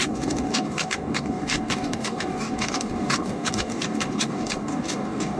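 3x3 Rubik's cube being turned quickly by hand: a fast, irregular run of faint plastic clicks as the layers snap round, over a faint steady hum.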